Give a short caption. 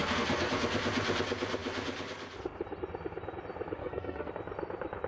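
Kaman K-MAX single-turbine helicopter with intermeshing twin rotors in flight, its rotor blades beating rapidly and evenly.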